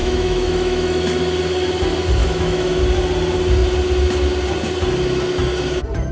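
Electric stand mixer running steadily with a constant hum, then cutting off suddenly about five and a half seconds in.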